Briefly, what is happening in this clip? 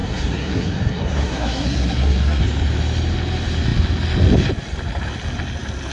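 2015 Toyota 4,000 lb-capacity forklift driving about on gravel, its engine running low and steady, swelling and easing with the throttle.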